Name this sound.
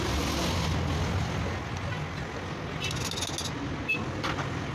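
engine parts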